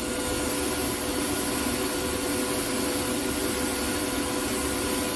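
TIG welding arc burning steadily on a fillet joint in steel whose surface was ground clean, with filler rod fed in by hand: an even hiss and hum with a few steady tones, unbroken throughout.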